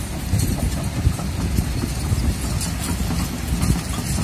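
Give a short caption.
Kobelco SK200 hydraulic excavator's diesel engine running under load as it swings and moves earth, with a few sharp clanks. Strong wind buffets the microphone, giving a ragged rumble.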